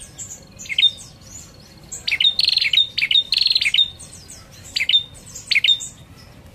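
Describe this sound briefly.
A female tailorbird (prenjak) gives its rapid, dry chattering trill, the 'ngetir' call, over and over.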